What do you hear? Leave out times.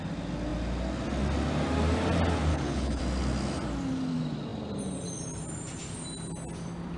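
A vehicle drives past.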